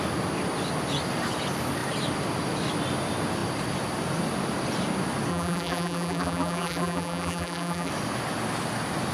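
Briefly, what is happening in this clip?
Steady outdoor background noise with short bird chirps here and there and a faint steady high tone.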